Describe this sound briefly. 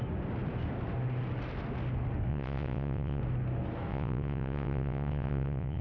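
Shortwave receiver audio of a North Korean noise jammer on 4450 kHz: loud, dense rushing noise with a low steady hum that breaks off briefly now and then. It is deliberate jamming noise, sent to drown out a South Korean clandestine broadcast.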